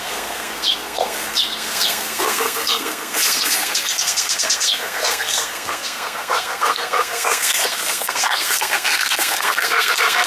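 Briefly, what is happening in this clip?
A dog panting close by.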